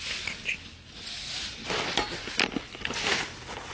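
Soft rustling of steps on a dirt forest path, with one sharp knock about two seconds in and a fainter one just after.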